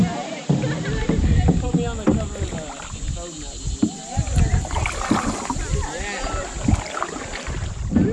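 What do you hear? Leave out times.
Canoe being paddled on a slow creek: paddle strokes in the water and a few sharp knocks on the canoe, with wind rumbling on the microphone at times. Faint voices of other paddlers carry across the water.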